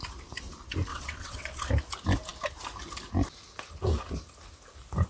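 Young pigs grunting while feeding at a trough: short, low grunts at irregular intervals, about seven in all, with faint snuffling between them.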